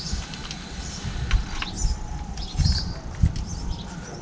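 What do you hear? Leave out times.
Light clicks and taps as aluminium steering rack bushes and their clamps are worked into place by hand on the underside of a car, over faint bird chirps.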